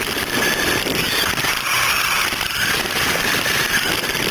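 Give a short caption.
Onboard sound from a camera riding on a toy R/C car: the car's small electric motor whining, its pitch sliding up and down with speed, over a dense rushing noise of the tyres on concrete.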